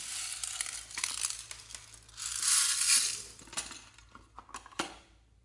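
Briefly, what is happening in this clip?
Small plastic pearl beads rattling and pouring out of a plastic box, in two long pours.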